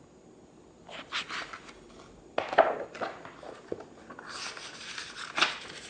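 Pages of a paperback book being handled and turned, with papery rustles and flaps, the sharpest about two and a half seconds in and a longer riffle of pages near the end.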